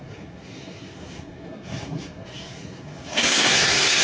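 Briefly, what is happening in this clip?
Shower curtain pulled open along its rod.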